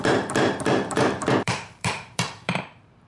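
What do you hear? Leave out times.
Hammer blows on a red-hot steel knife blank over an anvil.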